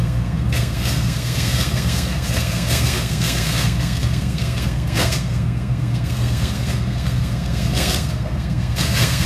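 Steady low electric hum throughout, with the soft rustle of a plastic bag being handled a few times as clay is pulled from it.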